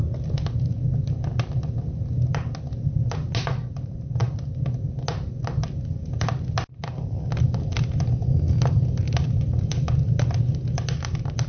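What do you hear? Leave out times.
Hinoki (Japanese cypress) wood fire crackling, with irregular sharp pops over a steady low rumble.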